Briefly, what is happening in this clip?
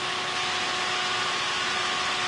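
Room tone: a steady, even hiss with a few faint steady hum tones under it and no distinct events.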